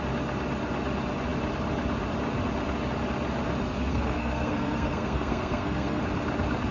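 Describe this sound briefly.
Diesel engine of a JCB 85Z-2 midi excavator idling steadily.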